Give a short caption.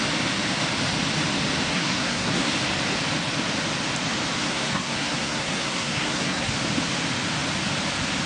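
Heavy rain pouring steadily in a severe thunderstorm, with storm wind.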